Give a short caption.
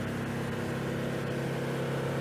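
2005 Vermeer BC1000XL wood chipper's Cummins 3.3-litre four-cylinder turbo diesel running loudly.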